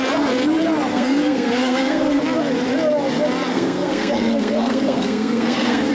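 Engines of 1600cc Sprint-class autocross cars racing on a dirt track, their pitch wavering up and down continuously as the revs rise and fall.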